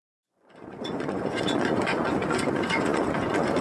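Single-horse driving carriage under way, its metal frame and wheels rattling over a dirt track with irregular clicking mixed into the noise of the ride. The sound fades in just over half a second in.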